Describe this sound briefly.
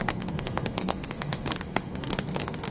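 Sheets of glossy cardstock rustling and sliding as one is laid on the pile.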